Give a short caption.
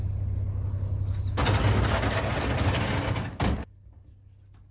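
Woodworking sounds on timber.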